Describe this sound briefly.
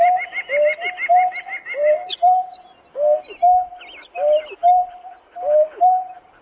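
Greater painted-snipe calling.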